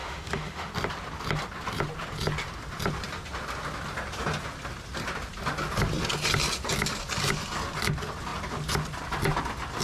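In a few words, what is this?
knocks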